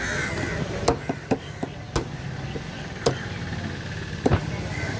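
A heavy knife chopping through fish flesh and bone onto a wooden table, striking about seven times at an irregular pace, with two strikes close together near the end.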